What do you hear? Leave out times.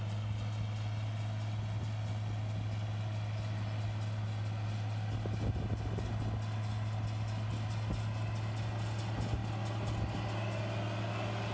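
International 1256 tractor's six-cylinder diesel engine running steadily under load while it drives a New Holland 790 forage chopper picking up and chopping windrowed hay, a constant low mechanical hum.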